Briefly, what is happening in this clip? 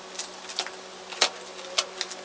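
Plastic pocket sleeves of a ring binder crinkling and ticking as its pages are turned one after another: faint scattered clicks.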